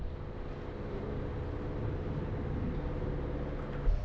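Steady low rumble with a faint, even hum throughout, without breaks or distinct knocks.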